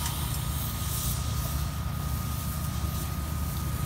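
BioLite wood-burning camp stove running with its fan on and a pot at a hard boil: a steady low rumble and hiss with a faint constant high whine.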